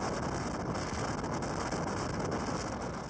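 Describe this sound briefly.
Boat motor running as the boat travels across the water, with wind buffeting the microphone.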